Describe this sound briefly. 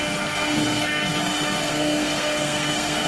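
Two spindles of an ELE2040 multi-spindle CNC router carving MDF: a steady spindle whine over the hiss of the bits cutting the board.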